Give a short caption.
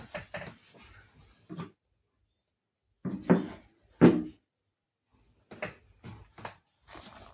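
Handling noise: a series of irregular knocks and rustles.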